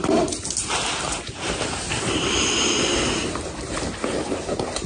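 A puppy playing: a short, sharp yip about a third of a second in, then a steadier growl lasting about a second and a half midway, among small scuffles and clicks.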